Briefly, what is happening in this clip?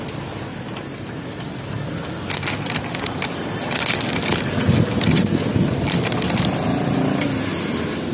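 Motor vehicle and road noise, with scattered clicks and rattles.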